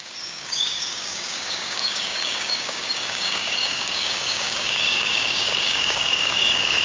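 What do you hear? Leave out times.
Outdoor nature ambience.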